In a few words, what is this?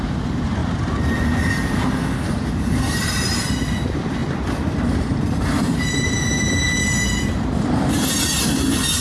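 train wheels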